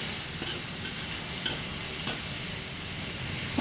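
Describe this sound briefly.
Chicken and asparagus stir-frying in a wok, a steady sizzle, with a metal spatula clinking and scraping against the wok now and then.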